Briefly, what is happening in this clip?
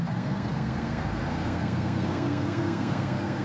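Detroit Diesel 12V-71T turbo diesels of a Wabco 333FT twin-engine motor scraper running under way, heard from inside the cab.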